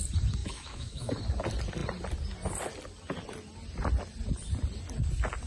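Footsteps on dirt ground: faint, irregular steps.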